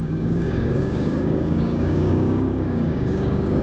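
Mercedes-Benz CL500's V8 engine and AMG sport exhaust heard from inside the cabin as the car accelerates away, the engine note building over the first half-second and then holding steady.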